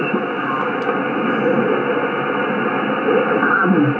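Shortwave transceiver's receiver audio on the 20 m band in single sideband: a steady hiss of band noise, thin and narrow like a telephone line, with faint, garbled voices of distant stations underneath.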